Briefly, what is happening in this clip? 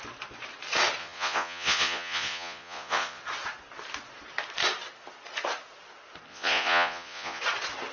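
Scissors snipping through foam packing wrap and the wrap rustling and crinkling as it is handled and pulled off a cardboard box, with a series of irregular sharp snaps.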